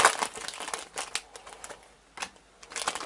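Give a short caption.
Foil wrapper of a Pokémon trading card booster pack crinkling as it is opened and handled.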